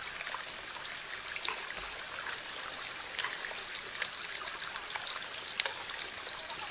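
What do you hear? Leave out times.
Someone eating chicken and sipping soup from a spoon: scattered small clicks and slurps over a steady high-pitched hiss.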